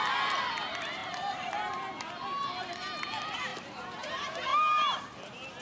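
Spectators and players shouting and calling out over one another during a handball game, with one loud, drawn-out shout a little under four and a half seconds in.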